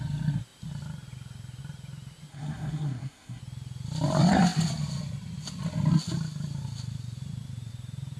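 Leopard growling at its own reflection: long low rumbling growls broken by short pauses, with a louder snarling outburst about four and a half seconds in.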